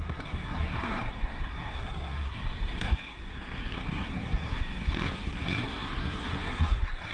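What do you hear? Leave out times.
Motocross bike engine running hard during a race, its pitch rising and falling with the throttle through corners and straights, over heavy wind rumble on the microphone.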